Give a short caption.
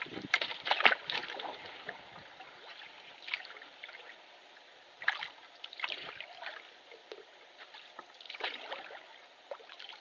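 Canoe paddling: water splashing and trickling off the paddle in irregular swells.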